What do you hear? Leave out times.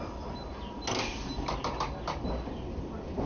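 London Underground A Stock train standing at the platform with a steady hum.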